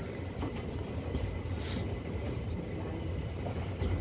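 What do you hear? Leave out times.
Passenger train rolling slowly into a station, heard from inside the coach: a steady low rumble of the wheels on the track, with a high thin squeal that comes and goes.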